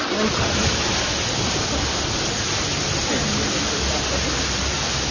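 Steady hiss of water falling over a small rock garden waterfall.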